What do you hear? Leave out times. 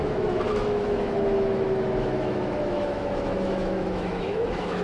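Inside a New Flyer D40LF city bus under way.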